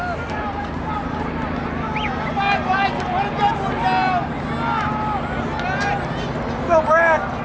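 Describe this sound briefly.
Background chatter of many voices, people talking and calling out across an open field.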